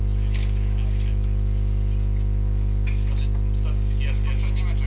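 Loud, steady electrical mains hum in the recording's audio, a low buzz with a ladder of overtones that never changes. Faint scattered clicks and room noise sit underneath it.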